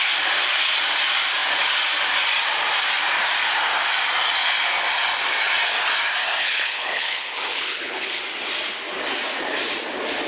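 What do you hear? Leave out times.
LMS Class 5MT 4-6-0 steam locomotive No. 44871 passing close, with a loud, steady hiss of escaping steam.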